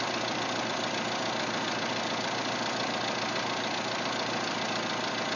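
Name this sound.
car engine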